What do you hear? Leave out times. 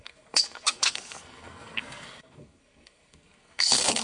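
A car tyre rolling slowly over small objects one after another, crunching and cracking plastic and metal under its weight.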